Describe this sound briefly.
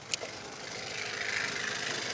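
Small aluminum jon boat rocking on swells, with water slapping irregularly against its hull over a steady low rumble.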